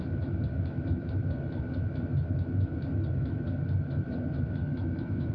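Vevor diesel air heater running steadily: a low combustion rumble and a constant fan whine, with the fuel pump ticking evenly and rapidly, about five ticks a second.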